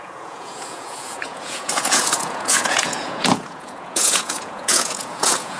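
Footsteps crunching on gravel, starting about two seconds in and coming about one every 0.7 seconds, with a louder, deeper thump about halfway through.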